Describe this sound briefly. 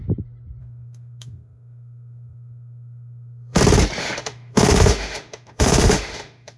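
Suppressed select-fire AR-15 rifle with a SilencerCo Saker 556 suppressor firing: a single semi-auto shot.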